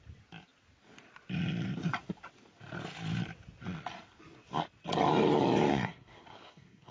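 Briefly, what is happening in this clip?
Tigers fighting, with repeated loud bouts of roars and snarls.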